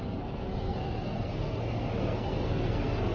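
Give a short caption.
A large vehicle or machine engine running with a steady low drone.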